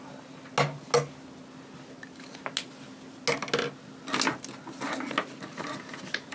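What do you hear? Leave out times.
Drawing tools handled on a desk.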